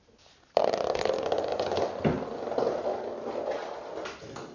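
Cat batting a small toy ball on a laminate floor: a sudden run of clattering and rattling starts about a second in and tapers off over the next few seconds.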